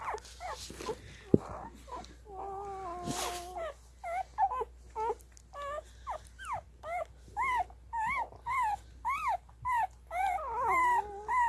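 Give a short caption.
Newborn standard poodle puppies squeaking and whimpering.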